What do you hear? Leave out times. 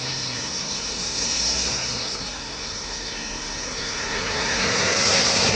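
A car driving past on the road.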